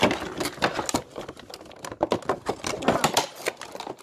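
Rapid, irregular clicks, knocks and scrapes of hard plastic toy packaging being jabbed and pried at with a phone charger plug.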